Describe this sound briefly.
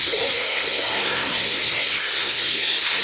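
Outdoor ambience: a steady high hiss with faint, indistinct voices underneath.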